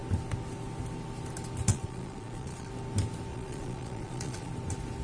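Knitting needles clicking faintly and irregularly as stitches are purled, over a steady low hum.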